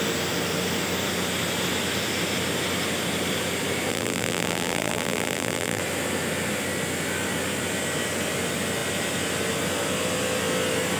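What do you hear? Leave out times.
Electric arc welding on a steel pipe-to-flange joint: a steady, even hiss that runs without a break.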